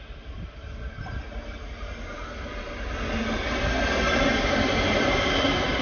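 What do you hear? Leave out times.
Diesel locomotive approaching and passing close by.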